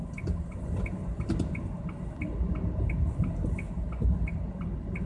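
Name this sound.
car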